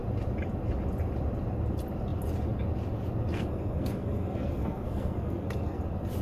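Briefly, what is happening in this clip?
Steady low rumble of a car's cabin.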